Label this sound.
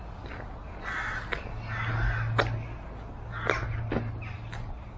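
crow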